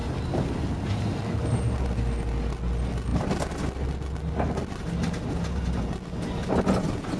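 Cabin noise of a moving city bus: a steady low engine and road rumble with a faint hum, broken by a few short knocks and rattles.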